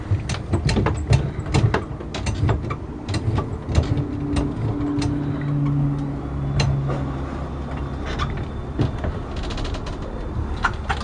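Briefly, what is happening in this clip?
Scattered clicks and knocks aboard a small electric boat that is moving, over a low steady hum.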